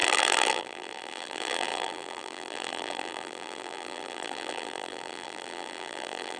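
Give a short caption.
Factory-fitted DCC sound decoder in an Accurascale Class 37 model locomotive playing its English Electric diesel engine through the model's small speaker.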